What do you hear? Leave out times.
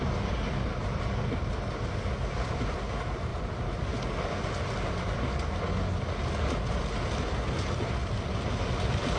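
Heavy rain pelting a moving car, heard from inside the cabin along with steady road and engine rumble.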